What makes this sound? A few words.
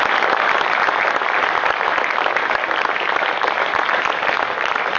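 audience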